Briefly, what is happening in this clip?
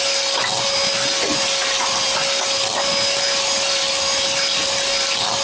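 3D-brand electric hand mixer running steadily with a motor whine, its beaters knocking now and then against the stainless steel bowl as they whip a runny batter.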